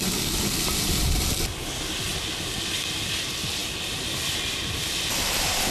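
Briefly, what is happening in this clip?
Chopped onions sizzling in hot oil in a cast-iron potjie, a steady frying hiss.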